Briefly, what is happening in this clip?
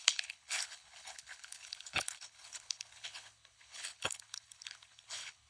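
Clear glue slime with foam beads in it being worked, giving irregular crackling, popping and tearing sounds with many sharp clicks. The slime is heavily overactivated, so it tears rather than stretches.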